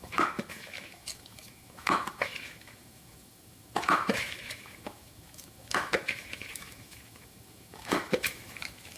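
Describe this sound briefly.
A chocolate Labrador snapping up pieces of popcorn.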